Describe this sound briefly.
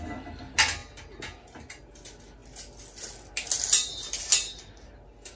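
Lengths of copper pipe and bends clinking and knocking against each other and the floor as they are handled, with scattered scrapes and rustles.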